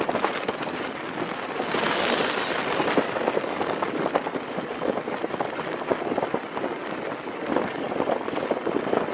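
Wind buffeting a phone's microphone: a steady rough rustle broken by crackling gusts.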